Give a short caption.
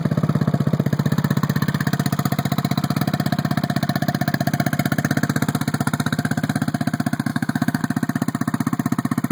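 Freshly assembled turbocharged sport ATV engine idling steadily with no revving, run for a final leak check after assembly.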